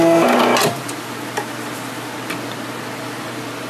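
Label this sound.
sewing machine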